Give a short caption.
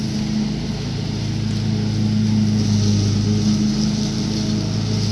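Riding lawn mower engine running steadily with an even, low hum while mowing tall grass and weeds.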